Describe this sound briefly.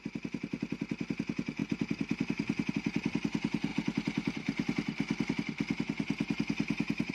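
Bajaj Pulsar NS200's single-cylinder engine idling through a newly fitted SC Project aftermarket slip-on exhaust.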